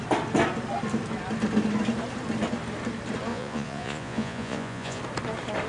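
Indistinct background voices over a steady low hum, with two sharp knocks about half a second in.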